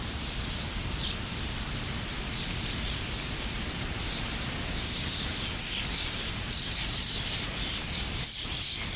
Tempelhofer Feld, Berlin - fresh wind in a birch tree
a beautiful summer evening on Tempelhofer Feld, ancient airport area, under a birch tree, a strong wind is blowing from direction west, tried to protect he mics as good as possible, in order to get a bit of that wind recorded.
(Sony PCM D50, Primo Em172)
Deutschland